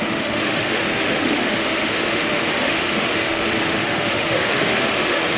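Steady rushing hiss from a stacked aluminium steamer cooking on its burner: flame and steam running evenly, with no change.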